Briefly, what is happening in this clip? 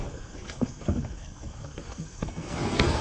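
Plastic Bonafide SS107 kayak hull scraping and knocking as it is pushed along the chute of a kayak launch, with several sharp knocks.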